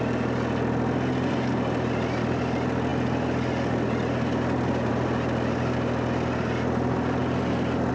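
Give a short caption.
John Deere 350 crawler dozer's engine running steadily as the dozer is driven, a constant drone with no break.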